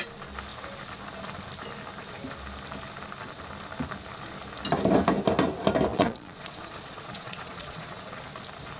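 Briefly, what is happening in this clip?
Plantain slices sizzling steadily in shallow oil in a frying pan, with a fork now and then clicking against the pan as the slices are turned.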